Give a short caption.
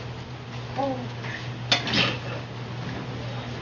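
Metal ladle clinking and scraping against a metal pan as stew is scooped out into a plastic bowl, with a few sharp clinks.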